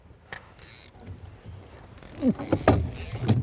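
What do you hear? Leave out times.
Fishing reel being cranked in short bursts while a hooked fish is reeled in.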